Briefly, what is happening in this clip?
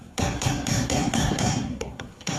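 Hand hammer striking a steel point chisel into a stone block, chipping stone in quick runs of sharp blows separated by short pauses, about six runs in all.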